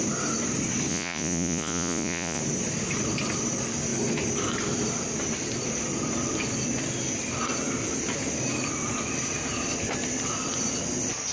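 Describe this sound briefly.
Insect chorus in tropical forest: a continuous high-pitched trilling drone, with a few short faint calls and scattered clicks over it.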